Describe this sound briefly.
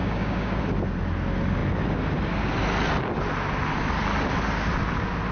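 Bus heard from inside while driving: the engine runs under steady road and tyre noise, with swells of passing traffic.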